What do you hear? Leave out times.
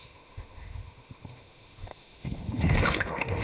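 Scuba diver breathing through a regulator underwater.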